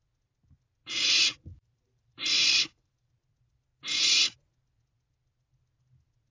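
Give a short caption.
Barn owlets giving the hissing 'snore' call, the food-begging call of barn owl chicks.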